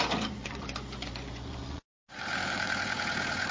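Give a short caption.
The four-cylinder diesel engine of a Kubota KX161-3 mini excavator runs as the arm and bucket are worked, its note shifting a couple of times.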